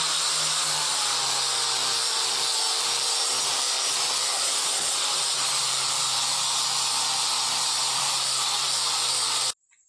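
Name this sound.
sander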